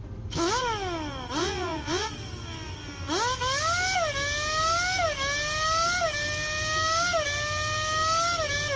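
Formula One racing car engine accelerating hard through the gears. Its high-pitched note climbs and then drops back at each upshift, roughly once a second.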